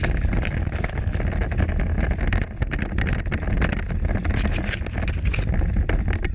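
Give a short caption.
Power Wheels ride-on toy car driving, its motor and gearbox running and its plastic wheels rattling over the ground with many sharp clicks.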